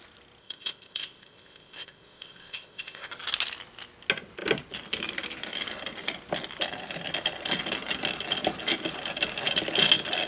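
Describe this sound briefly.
A screwdriver backs two small Phillips screws out of the bottom of a Viking RG-10A ring amplifier's case. There is a long stretch of steady mechanical turning sound for each screw.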